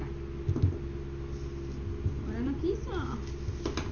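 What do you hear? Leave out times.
Steady hum of an electric fan, with scattered clicks and knocks of scissors and fabric being handled on a wooden table.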